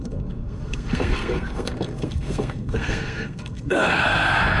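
Low rumble of wind and water on the microphone, then about four seconds in a sudden loud, sustained buzz: a fishing reel's drag giving line as a hooked yellowfin tuna runs.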